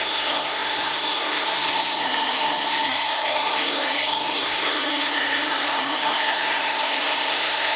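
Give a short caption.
Aldo MB1931 A 12-inch benchtop thickness planer switched on.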